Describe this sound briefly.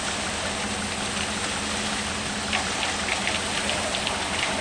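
Concrete mixer truck running steadily with its drum turning while wet concrete slides down the discharge chute with a continuous rushing sound, and scattered short scrapes and clicks of hand tools working the concrete.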